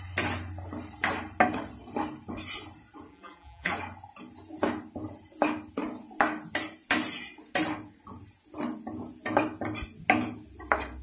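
A spatula scraping and knocking against a non-stick pan as diced radish is stirred and sautéed with spice powders, with a short stroke about twice a second.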